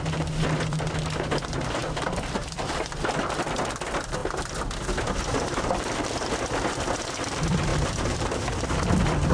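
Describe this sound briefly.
Heavy rain in a tornado's rear-flank downdraft winds pounding a vehicle as it drives through.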